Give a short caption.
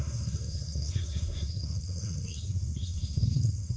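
Steady high chirring of insects.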